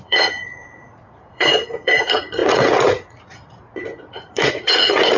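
Adjustable dumbbell being set to a lighter weight, its metal plates clinking and clattering. There is a sharp clink about half a second in that rings briefly, then clattering from about one and a half seconds in and again near the end.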